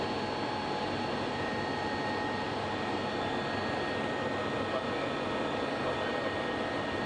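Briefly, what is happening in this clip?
Helicopter cockpit noise in flight, climbing after take-off: an even rush of noise with several steady, high whining tones held level.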